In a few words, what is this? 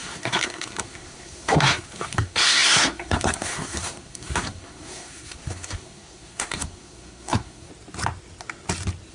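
slime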